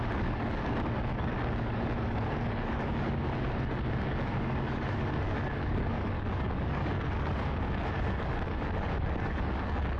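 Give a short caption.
Boeing 747-200F freighter's four jet engines running steadily, with a low hum underneath and a faint high whine. Wind buffets the microphone.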